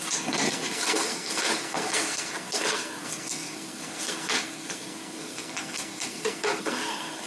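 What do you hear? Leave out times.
Cardboard packaging being worked by hand: irregular rustles, scrapes and sharp clicks as the box insert holding a toy blaster is pulled and bent.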